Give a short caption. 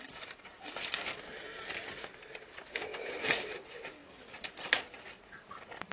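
Scissors cutting through a sheet of paper: a run of irregular, crisp snips with the paper rustling as it is turned.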